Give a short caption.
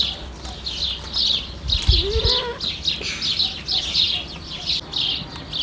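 Small creature chirping.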